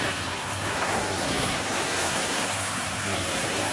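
Steady rushing noise of waves washing on the shore, mixed with wind on the microphone, with a faint low steady hum underneath.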